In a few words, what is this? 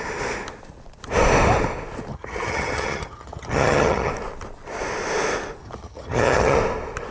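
breathing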